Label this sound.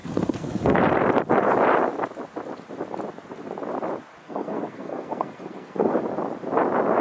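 wind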